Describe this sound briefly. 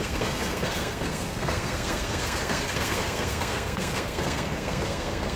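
A very heavy train's cars rolling past on century-old track, making a steady rumble with clickety-clack over the rail joints.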